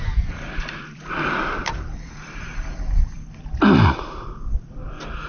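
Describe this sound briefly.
Fishing rod and reel being worked on a lure retrieve: sharp clicks and soft intermittent whirring from the reel. Insects trill steadily in the background.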